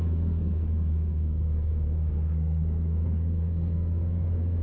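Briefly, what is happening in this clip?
BMW E30 rally car's engine running steadily at low revs as the car rolls slowly, its deep note stepping up or down in pitch a few times.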